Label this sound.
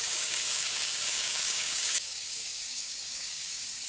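frying fish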